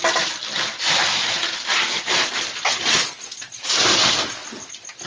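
Loose planks, firewood and corrugated tin sheets clattering and scraping as they are shifted with a stick, in an uneven run of knocks and scrapes with the loudest clatter about three and a half seconds in.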